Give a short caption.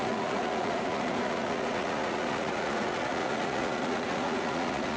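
ÖBB class 1144 electric locomotive passing slowly at close range, its traction-motor cooling blowers making the loud, steady whooshing whine that earned the class its nickname 'Alpine vacuum cleaner', with a few held tones over the rush of air.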